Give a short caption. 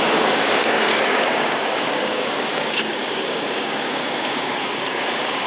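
Steady outdoor background noise.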